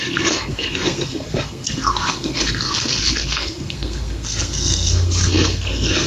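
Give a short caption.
Close-up chewing and crunching of a mouthful of flaky frozen ice, a dense, irregular run of small crisp crackles.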